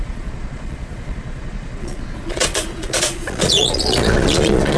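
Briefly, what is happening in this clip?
Car engine idling, heard from inside the cabin.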